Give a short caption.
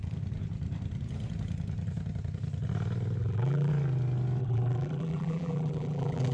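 Off-road vehicle engine revving on a rocky trail climb.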